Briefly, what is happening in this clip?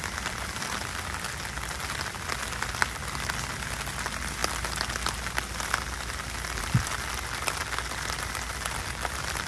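Steady rain falling on a wet street, a dense patter of drops over a low rumble.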